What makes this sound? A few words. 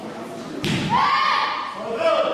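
kihap shout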